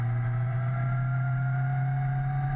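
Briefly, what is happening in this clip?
Motorcycle engine running steadily under the rider, heard from a camera mounted on the bike.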